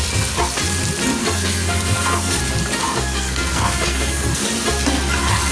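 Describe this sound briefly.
Beef pieces frying in oil in a black pan, sizzling steadily while a metal spatula stirs them, with scattered clicks and scrapes of the spatula against the pan.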